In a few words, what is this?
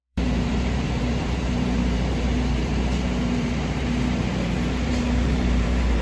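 vehicle engine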